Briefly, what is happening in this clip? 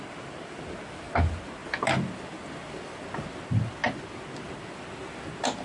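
Sharp metal clicks and taps at irregular intervals as a retaining clip is worked onto the drive shaft linkage of a Honda rear roller mower.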